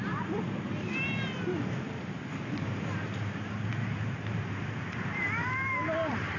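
Black-and-white domestic cat meowing several times, short rising-and-falling calls, the loudest about five and a half seconds in, over a steady low background rumble.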